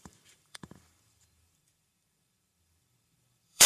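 One loud, sharp bang near the end as a charged high-voltage capacitor discharges through a small oval TV speaker, blowing apart its voice-coil wires, with a short ringing tail. A few faint small clicks come before it.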